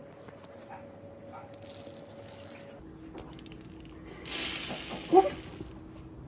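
Sprinkles rattling out of a small plastic shaker onto frosted cupcakes: brief shakes about two seconds in, then a longer, louder pour about four and a half seconds in, ending in a sharp tap.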